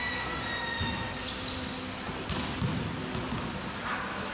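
Basketball bouncing on a hard court during play, with a couple of louder thumps between about two and a half and three seconds in, and short high squeaks from players' shoes.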